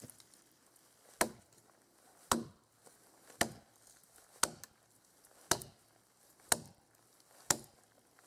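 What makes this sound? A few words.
tomahawk chopping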